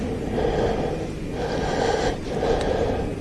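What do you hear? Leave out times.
A man breathing heavily and close to the microphone.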